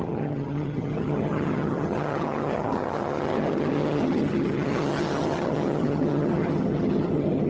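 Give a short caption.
Twin jet engines of a taxiing Martin B-57 Canberra bomber running.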